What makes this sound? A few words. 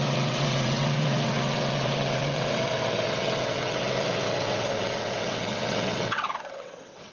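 tractor engine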